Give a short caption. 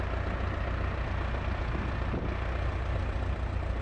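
1963 McCormick IH B414's 2.5-litre four-cylinder diesel engine idling steadily.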